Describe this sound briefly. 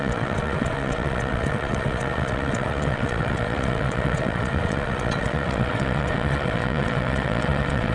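Sausages sizzling on foil with small scattered crackles, over the steady hum of a countertop cooker's fan holding one constant tone.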